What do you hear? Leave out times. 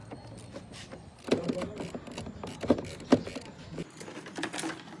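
Irregular metal clicks, clinks and knocks of a socket wrench and other hand tools against parts as components are refitted in a car's engine bay.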